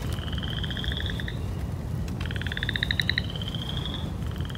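A faint chorus of frogs calling from the wetland: repeated pulsed trills, each about a second long, with two or more voices overlapping, some rising slightly in pitch.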